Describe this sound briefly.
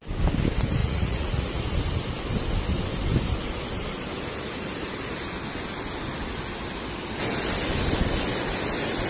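Steady rush of fast-flowing water, a mountain river or waterfall, with an even hiss.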